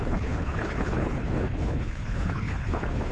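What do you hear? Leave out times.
Wind rushing over the microphone of a downhill mountain bike at speed, with a constant rattle and crunch of the tyres and bike running over a rough, rocky trail.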